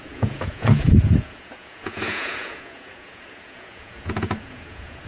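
A cluster of knocks about a second in as a power bank is handled on a desk, then a few small scattered clicks from a laptop touchpad.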